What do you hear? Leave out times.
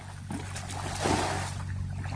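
Muddy pond water being bailed with a plastic bucket.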